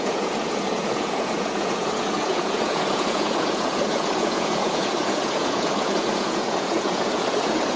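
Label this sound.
stream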